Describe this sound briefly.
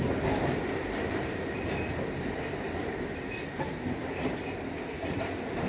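New York City subway car running through the tunnel, heard from inside the car.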